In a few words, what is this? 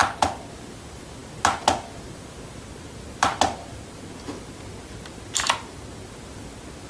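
mechanical keyboard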